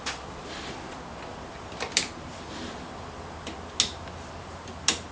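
Sharp plastic clicks, four of them spread a second or two apart, from the throttle handle and its switch on an Echo PB-580T backpack leaf blower as they are handled. The engine is not running.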